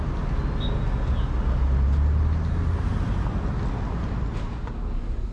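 Steady low rumble of a road vehicle in motion, swelling a little about one to two seconds in, with a brief faint squeal about half a second in.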